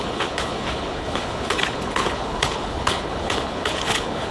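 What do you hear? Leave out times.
Flat wooden paddle striking the butt ends of water reed thatch to dress and blend it.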